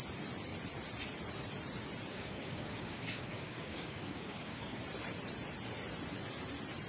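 Steady, high-pitched drone of a chorus of insects, unbroken throughout.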